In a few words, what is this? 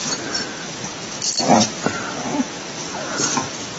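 dog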